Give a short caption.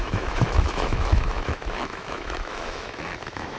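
A horse's hooves going fast over a trail covered in dry fallen leaves: crackling leaf litter and dull irregular thuds, mixed with wind and rubbing noise on the phone's microphone.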